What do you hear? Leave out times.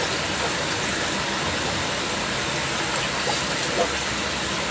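A steady, even hiss of background noise, with a few faint clicks and taps.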